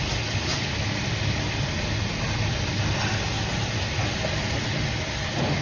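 Red snapper head halves frying in hot oil and spice paste in a wok: a steady sizzle with a couple of small pops about half a second in.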